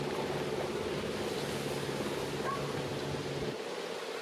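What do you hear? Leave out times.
A cruiser's motor hums steadily over wind noise on the microphone.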